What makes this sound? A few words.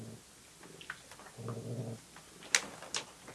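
cat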